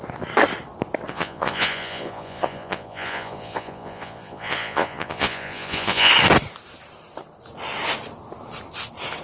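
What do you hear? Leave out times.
Footsteps of a person walking, with irregular clicks and rustles from a handheld camera being carried.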